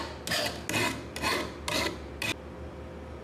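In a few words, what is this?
file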